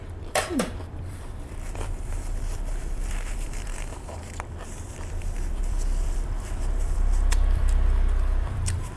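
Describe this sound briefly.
Close-up chewing and crunching of crisp lettuce salad, many small crackling bites over a steady low rumble.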